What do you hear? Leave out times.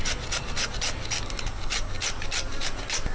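Knife scraping and cutting as garlic and ginger are peeled and sliced by hand, with small splashes as the pieces drop into a clay bowl of water.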